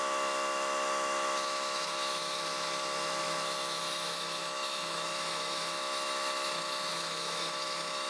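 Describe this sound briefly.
Wood lathe motor running with a steady whine while a hand-held chisel cuts a spinning wooden spindle; the scraping hiss of the cut rises and falls over the hum.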